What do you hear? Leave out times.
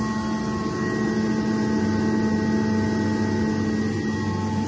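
Atlas Copco GA18 VSD FF oil-injected rotary screw air compressor running.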